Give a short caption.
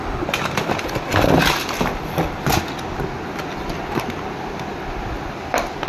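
Handling of a cardboard toy box and a plastic toy.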